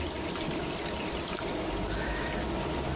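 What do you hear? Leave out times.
Fresh water poured from a plastic jug into a coffee machine's water tank: one continuous pour that grows gradually louder as the tank fills to nearly full.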